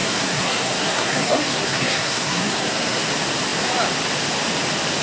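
Steady rush of a waterfall: an even, unbroken hiss of falling water.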